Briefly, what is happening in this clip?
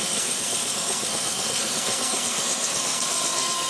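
Light turbine helicopter running on the ground with its rotor turning.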